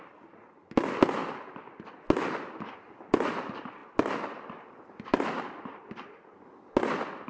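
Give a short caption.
Aerial fireworks bursting overhead: a string of sharp bangs, each trailing off.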